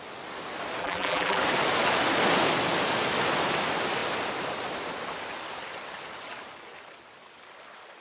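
A single long swell of rushing noise, rising over about two seconds, loudest about two and a half seconds in, then fading away slowly over the next five seconds.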